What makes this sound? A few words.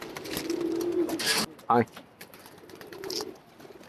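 pigeon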